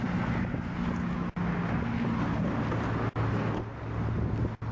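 A car engine idling with a steady low hum, with wind on the microphone. There is a single sharp click about three and a half seconds in, and the sound cuts out for an instant three times.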